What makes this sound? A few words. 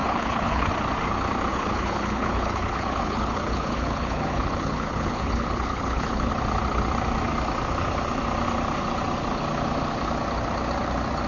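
truck engine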